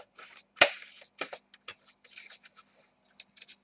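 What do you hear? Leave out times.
Plastic latches of an Asus X54H laptop's palmrest snapping loose as its edge is pried up from the base: irregular sharp clicks and snaps with small ticks between.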